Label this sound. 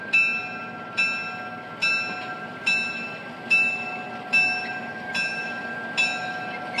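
locomotive bell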